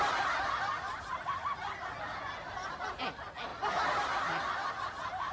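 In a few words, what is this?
laughter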